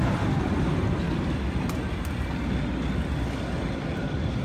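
Steel roller coaster train of an Arrow looping coaster rumbling along its track: a steady low rumble, with two short clicks about two seconds in.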